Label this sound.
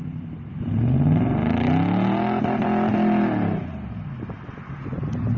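truck engine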